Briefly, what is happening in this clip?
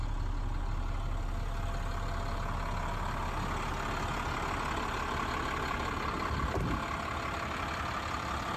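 Diesel engine of a 2009 International straight truck idling steadily.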